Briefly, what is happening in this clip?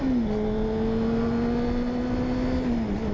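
Sport bike engine pulling in gear, heard from the rider's helmet camera under wind rush.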